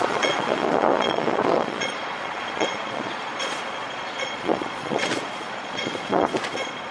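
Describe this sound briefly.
Busy city-street traffic noise beside the road.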